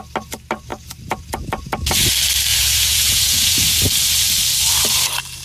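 Broad cleaver-style knife chopping garlic on a wooden cutting board: rapid, even knocks, about six a second, for about two seconds. Then a steady hiss for about three seconds, with one louder knock in it.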